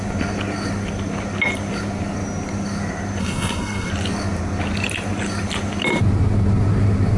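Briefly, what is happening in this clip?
Wooden spoon knocking against a ceramic plate while eating: a handful of sharp, irregular clinks, each with a brief ring from the plate.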